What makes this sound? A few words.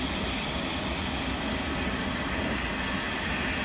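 steam locomotive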